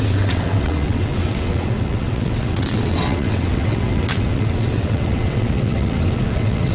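Steady low hum of supermarket background noise, with a few short crinkles of a thin plastic produce bag being handled as limes are picked into it.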